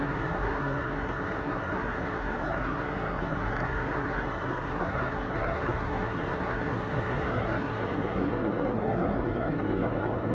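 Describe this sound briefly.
Paramotor engine and propeller running steadily in flight.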